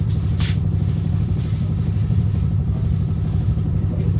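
A motor vehicle engine idling with a steady low rumble, with two brief hissing sounds near the start.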